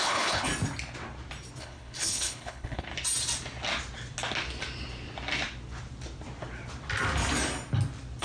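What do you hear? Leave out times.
Mealtime table sounds: forks clinking and scraping on plates, and a plastic water bottle crinkling as it is handled and capped.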